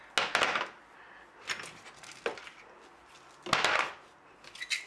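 Spice jars and small containers knocking and clattering against a plastic storage basket and each other as they are lifted out, in several separate clatters.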